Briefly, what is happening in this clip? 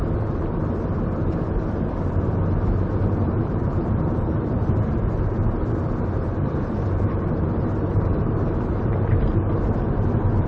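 Car driving at town speed, heard from inside the cabin: a steady low hum of engine and tyre noise with no sudden events.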